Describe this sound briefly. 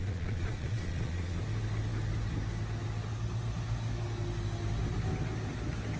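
Heavy diesel engine of earthmoving machinery running steadily.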